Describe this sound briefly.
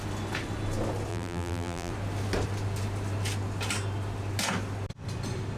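Steady low hum of kitchen machinery, with scattered clicks and knocks as plastic food trays are taken out of a glass-door display fridge and the door is handled.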